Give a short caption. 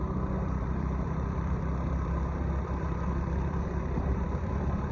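A vehicle's engine drones steadily under constant road and wind rush as it cruises along at an even speed.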